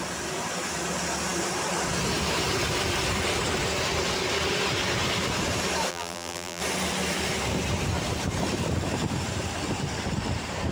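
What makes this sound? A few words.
vehicle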